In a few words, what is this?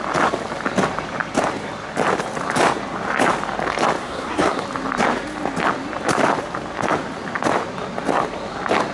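footsteps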